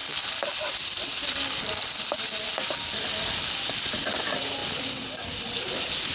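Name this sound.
deep frying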